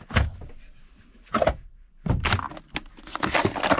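Close handling noise in several short bursts: crinkling and tearing like packaging being handled, with a few knocks, the longest burst near the end.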